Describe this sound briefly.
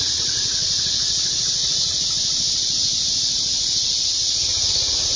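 A steady, high-pitched hiss of a late-summer evening insect chorus runs without a break.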